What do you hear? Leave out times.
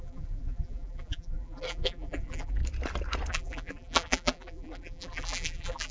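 Eggshells being cracked and peeled off boiled eggs by hand: a steady run of small crackles and crunches, with a few louder cracks now and then.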